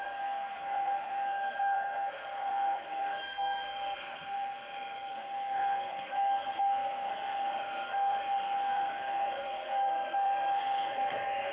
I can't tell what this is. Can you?
Some radio noise